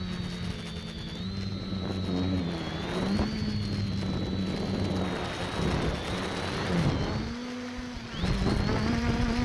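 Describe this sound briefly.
Brushless electric motors and propellers of an X550 multicopter, heard from its onboard camera: a steady buzzing whine whose pitch shifts a little with throttle.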